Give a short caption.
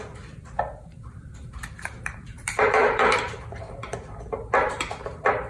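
Small glass jar of edge paint being handled and its plastic screw lid taken off: a few soft knocks and clicks.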